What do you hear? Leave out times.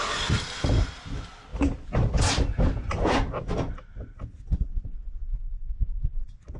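Hands working a chrome shower-valve trim plate onto a tiled wall: scattered clicks and knocks of metal and fingers against the plate and tile, rubbing, and two stretches of low rumbling handling noise.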